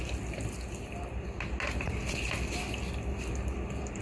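Wet chickpea chaat being tossed with two plastic serving spoons in a bowl: soft squelching of the dressed chickpeas and vegetables, with a few light clicks of the spoons against the bowl around the middle.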